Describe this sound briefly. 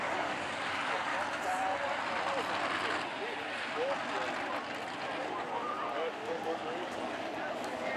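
A field of dirt-track modified race cars running at caution pace, a steady engine noise, with grandstand crowd chatter over it.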